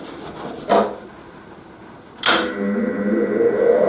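A click, then a gap of dead silence, then a sharp switch click about two and a half seconds in as the Parkside PFDS 120 A2 flux-cored wire welder is turned on, followed by its steady hum.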